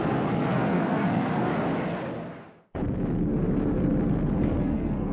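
Loud aircraft engine noise from a flying wing bomber flying low past, fading away over about three seconds. It then cuts abruptly to a different steady rumble with a low hum underneath.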